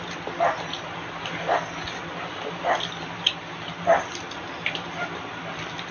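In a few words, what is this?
dog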